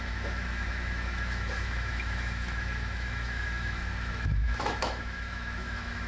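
Steady hum of a wok stove running, burner and extractor fan, with a low thump and two sharp knocks about four and a half to five seconds in.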